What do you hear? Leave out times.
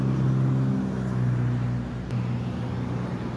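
A nearby motor vehicle's engine running loudly, its low pitch rising and falling as it revs, over a hiss of traffic.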